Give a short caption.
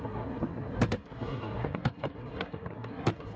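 Fireworks display: sharp shell bursts crack several times.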